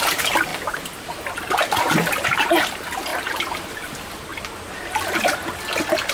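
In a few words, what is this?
water splash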